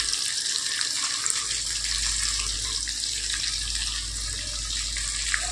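Small fish deep-frying in hot oil in a kadhai: a steady sizzle with scattered small crackles.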